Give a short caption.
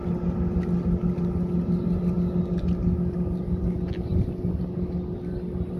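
An engine speeding up.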